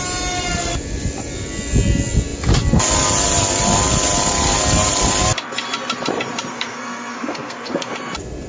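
Stihl MS 170 two-stroke chainsaw running, then held at full throttle while cutting into the end of a squared timber beam; the saw cuts off suddenly about five and a half seconds in. A run of sharp knocks follows: a hammer striking a chisel set in the saw cut.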